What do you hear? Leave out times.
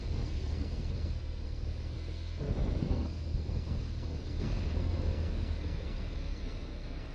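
Motorcycle engine running under way, with wind and road noise across the bike-mounted camera's microphone.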